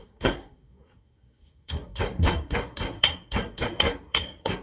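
Stone mortar and pestle pounding green curry paste ingredients. Two strikes at the start, then after a short pause a steady pounding of about four strikes a second.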